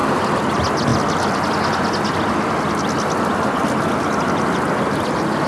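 A flock of European goldfinches twittering, short bursts of quick high chirps scattered through, over a steady rushing background noise.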